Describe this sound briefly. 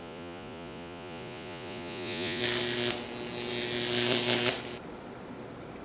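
A Jacob's ladder fed by a 15 kV transformer, its arc buzzing with a mains hum. About ten separate arcs.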